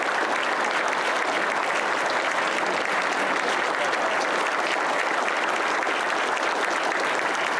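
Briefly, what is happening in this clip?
An audience applauding.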